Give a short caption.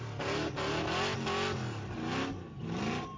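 Supercharged V8 of a Holden VL Commodore held at high revs in a burnout, with the rear tyres spinning.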